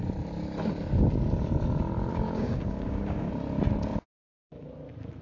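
Handcart loaded with plastic jerrycans knocking and rattling as it is pushed along a dirt road, over a steady engine-like traffic noise; the sound cuts out for a moment about three and a half seconds in.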